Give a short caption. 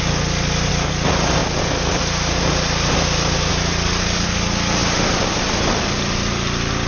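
Pressure washer running steadily, its motor hum stepping in pitch a few times, with the hiss of the water jet blasting the door and concrete.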